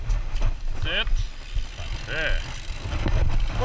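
YT Capra 27.5 mountain bike running down a dirt trail: a constant low rumble of tyres and wind on the helmet-camera mic, with the frame and drivetrain knocking and rattling over bumps. A person's voice calls out briefly twice, about a second in and again about halfway through.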